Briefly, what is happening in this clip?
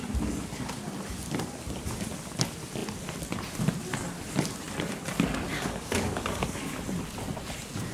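Many children's footsteps tapping and shuffling on a wooden gym floor as a group walks across, over a low murmur of voices.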